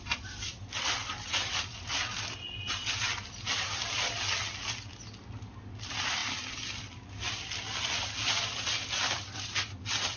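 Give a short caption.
Small clear plastic packets of pop-pop snappers crinkling and rustling as they are handled, with the loose paper-twist snappers rattling in the hands, in irregular bursts.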